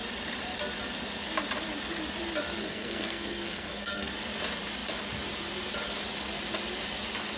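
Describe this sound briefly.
Sausages sizzling steadily in a nonstick frying pan.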